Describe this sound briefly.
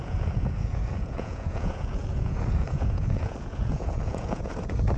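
Wind buffeting the microphone over the steady rumble and crunch of a Onewheel's tyre rolling along a desert gravel trail.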